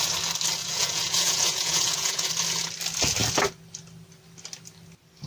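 Plastic bag crinkling and rustling as it is handled. The rustle stops abruptly about three and a half seconds in, leaving only a faint steady hum.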